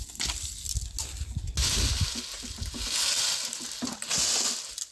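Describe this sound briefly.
Dry branches and brush being broken and handled.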